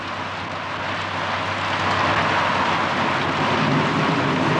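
Steady heavy rain of a storm, a continuous hiss that grows a little louder over the first couple of seconds.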